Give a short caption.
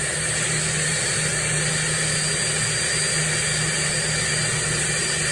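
Turbomeca Turmo III C6 turboshaft engine running with a steady high whine.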